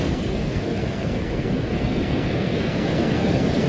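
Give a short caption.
Ocean surf: waves breaking and washing in.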